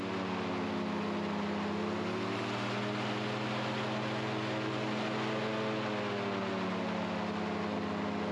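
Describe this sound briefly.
Airboat engine and propeller running steadily under way, with a strong drone and rushing air.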